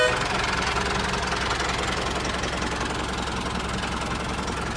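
Small mini tractor engine running steadily, just started. It opens with a brief, loud horn-like honk.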